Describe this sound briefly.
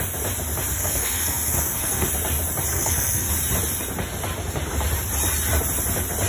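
Covered hopper wagons of a freight train rolling past: a steady low rumble of steel wheels on the rails with repeated clacking as the wheels cross rail joints.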